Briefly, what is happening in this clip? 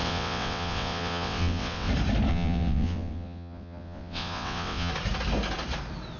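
An engine installed in an old pickup on jack stands being started.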